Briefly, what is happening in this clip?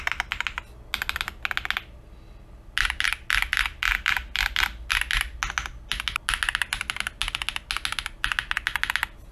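Typing sound test on a QK100 full-size mechanical keyboard with QK1 switches, an FR4 plate and all foams fitted.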